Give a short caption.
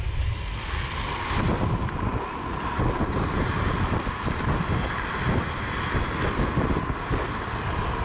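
Freebord wheels rolling fast on asphalt: a steady rumble with wind buffeting the microphone.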